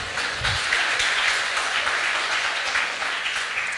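Audience applauding, swelling over the first second and easing off near the end.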